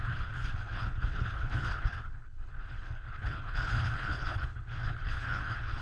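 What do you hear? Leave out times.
Wind rushing over the microphone of a camera riding on a moving bicycle.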